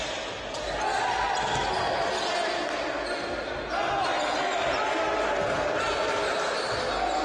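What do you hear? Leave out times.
Basketball dribbled and bouncing on a hardwood court, echoing in a gym hall, with players' voices calling out throughout.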